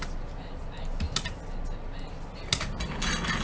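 Computer keyboard keystrokes: a few scattered, irregular clicks, several close together just after the start and single ones later, with a short rustle near the end.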